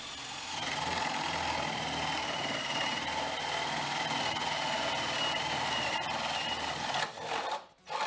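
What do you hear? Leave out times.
Parkside 20 V cordless hammer drill/driver boring through a wooden plank with a 25 mm spade bit.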